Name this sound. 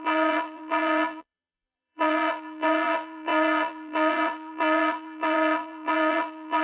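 alarm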